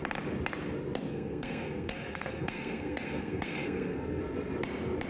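Hand hammer striking a red-hot Damascus steel chef's knife blade on an anvil. It is a run of light, irregular tweaking blows, several a second, reshaping the blade profile. Some blows leave a brief high ring, and there is a short pause near the end. A steady low rumble runs underneath.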